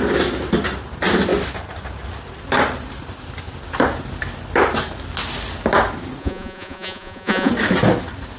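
Black plastic pipe fittings being handled and set down on a hard work table, giving about half a dozen sharp clacks at uneven intervals with faint handling rustle between them.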